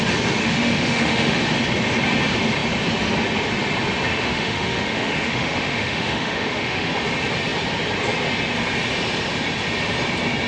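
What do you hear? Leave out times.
An electric locomotive horn, most likely a WAP-7's, sounds a series of blasts.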